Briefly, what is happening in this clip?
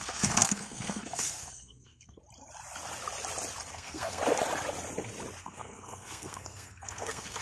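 Water splashing and trickling.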